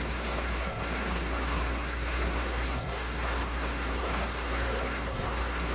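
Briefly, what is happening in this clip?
Borewell drilling rig and its air compressor running steadily.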